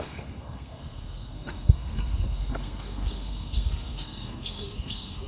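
Insects singing in a steady high drone, with a run of short chirps about twice a second in the second half. A single knock sounds about two seconds in.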